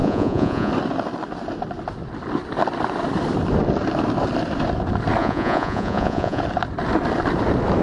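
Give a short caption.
Wind rushing over the camera microphone during a snowboard descent, together with the board sliding and scraping over the snow, rising and falling as the rider turns.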